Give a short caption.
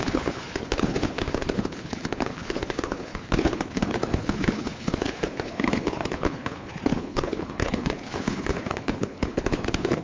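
Fireworks and firecrackers going off continuously: a dense, unbroken crackle with frequent sharp bangs.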